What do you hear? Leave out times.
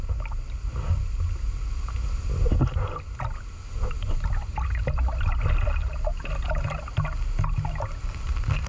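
Rushing river water close to the microphone, steady and loud, with scattered small knocks.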